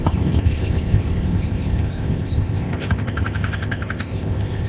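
Steady low outdoor rumble. About three seconds in, a rapid trill of about a dozen even pulses lasts just over a second.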